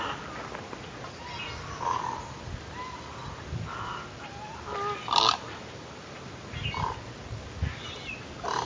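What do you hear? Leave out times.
A mixed flock of wading birds, chiefly great egrets, calling on and off: many short calls, one or a few at a time.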